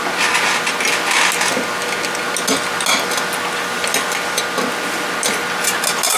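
Needle-nose pliers and a brass lamp socket clicking lightly as a wire is wrapped around the socket's terminal screw: a few scattered small metal ticks, with a quick run of clicks near the end.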